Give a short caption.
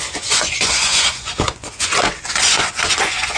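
Paper rustling and sliding as a junk journal's pages are handled: a paper tag is drawn out of a page pocket and slid back in, with irregular soft rubs and light taps.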